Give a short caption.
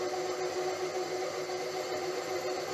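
Metal lathe running steadily, a loud even machine hum with a strong steady tone. Its motor is driven by a variable-frequency inverter, set at about 50 to 56 Hz.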